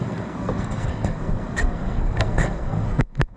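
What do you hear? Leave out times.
Shimano Stradic SW4000HG spinning reel being cranked by hand, a steady low whir from its gearing.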